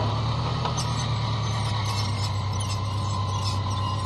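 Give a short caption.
Motorcycle engine running steadily as the bike rolls slowly at low revs, a constant low drone.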